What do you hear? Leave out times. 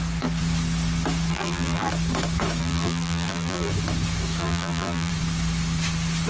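Metal spoon scraping and clicking against an aluminium pan while stirring frying onion-tomato masala, with a faint sizzle and a steady low hum underneath.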